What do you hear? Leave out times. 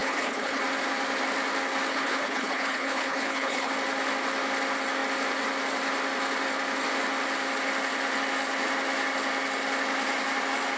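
Cincinnati horizontal milling machine cutting splines into a 4340 steel axle shaft with a form cutter.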